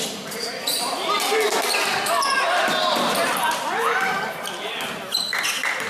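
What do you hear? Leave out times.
A basketball dribbled on a hardwood gym court, with repeated sharp bounces echoing in the hall. Indistinct shouts from players and spectators come and go over the bouncing.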